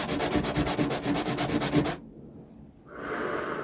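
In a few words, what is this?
sanding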